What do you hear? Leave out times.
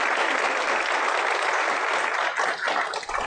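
Audience applauding.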